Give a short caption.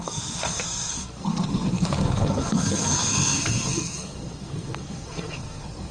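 Scuba diver breathing through a regulator underwater.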